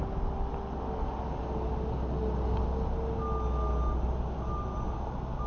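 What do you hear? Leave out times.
New Holland L230 skid steer's diesel engine running steadily under work.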